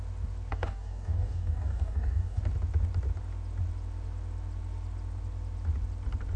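Typing on a computer keyboard, heard mostly as dull low thumps with faint clicks, in two runs separated by a pause of about two seconds. A steady low hum runs underneath.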